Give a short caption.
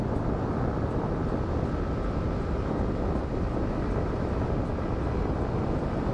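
Steady rush of wind on the microphone of a Yamaha MT-15 motorcycle riding at road speed, with its single-cylinder engine running underneath.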